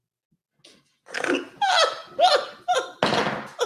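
A woman laughing into a close microphone: after a short quiet start, a run of short laughs begins about a second in, ending in a long breathy gasp near the end.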